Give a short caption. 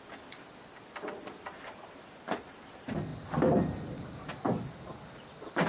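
Scattered knocks, bumps and scraping from manual building work.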